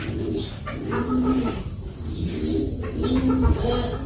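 Birds calling in the background: a low call repeating roughly once a second, with fainter higher chirps between.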